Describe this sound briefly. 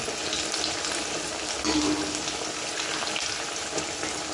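Chana dal fritters deep-frying in hot oil in a kadai, a steady sizzle and bubbling, with a few sharp clicks of a metal spatula against the pan.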